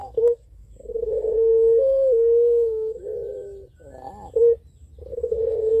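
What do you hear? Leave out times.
Caged Barbary dove (ringneck dove, the Indonesian 'puter pelung') cooing over and over.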